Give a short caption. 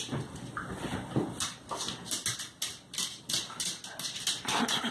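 A dog and a cat play-fighting: quick clicking and scuffling of claws and paws on a vinyl floor, with a few short dog vocal sounds.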